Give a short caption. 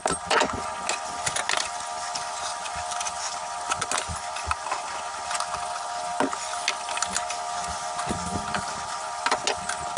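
Pine crate slats and plywood spacer blocks being handled and set in place: sharp wooden clicks and clacks in quick clusters of two to five, coming several times, over a steady faint hum.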